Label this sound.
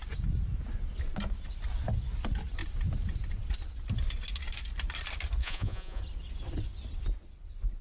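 equipment handling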